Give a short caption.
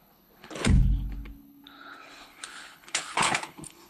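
Hand and power tools undoing a tight bolt on a van's gearbox.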